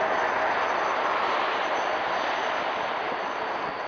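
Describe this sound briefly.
Two-unit Tatra KT4D tram running past on its rails.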